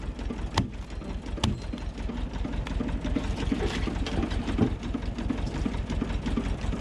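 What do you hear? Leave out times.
Tractor engine running steadily at an even pulse, driving a screw-cone log splitter as the cone bores into a large log round. Several sharp cracks of the wood splitting apart come through.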